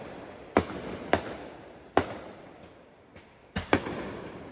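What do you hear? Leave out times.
Aerial fireworks bursting overhead.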